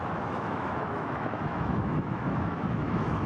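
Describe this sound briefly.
Steady rush of motorway traffic, the tyre noise of many cars passing below blending into one continuous sound.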